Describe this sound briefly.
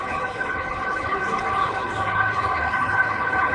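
Several steady tones held together like a sustained chord.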